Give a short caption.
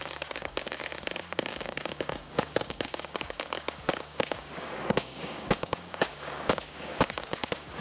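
A Jai Manoj 5000-wala firecracker chain (lari) going off.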